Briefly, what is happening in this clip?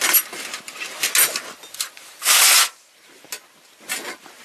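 Hands rummaging in a canvas tote bag: fabric rustling and small clicks and knocks as camping gear is handled and pulled out.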